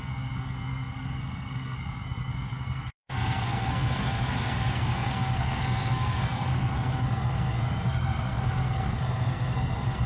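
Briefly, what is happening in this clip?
Bizon Rekord combine harvester's diesel engine running at a steady pitch.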